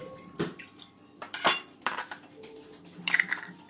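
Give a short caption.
Liquid chicken stock sloshing and splashing as a glass jar is dipped into a stainless steel bowl and filled, in several irregular bursts, with clinks of glass and metal.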